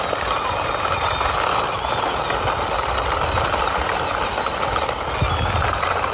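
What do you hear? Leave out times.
Plastic toy monster-truck police car pushed by hand, its wide plastic wheels rolling over rough concrete: a steady gritty rolling noise with many small clicks.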